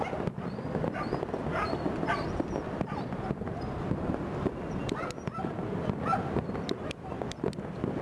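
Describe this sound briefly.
Fireworks display going off continuously: a dense crackle and rumble, broken by many sharp bangs.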